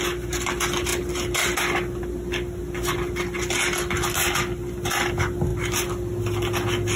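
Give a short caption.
Kittens playing on a hard floor: their claws and paws scratch, tap and patter in irregular bursts.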